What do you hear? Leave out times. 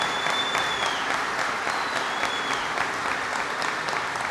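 Large audience applauding steadily.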